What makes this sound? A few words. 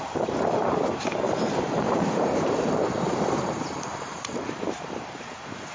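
golf club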